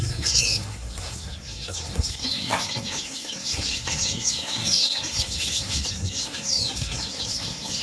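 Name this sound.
birds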